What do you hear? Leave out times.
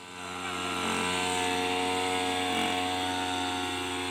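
Motorised backpack sprayer running steadily, its motor humming under the hiss of the spray.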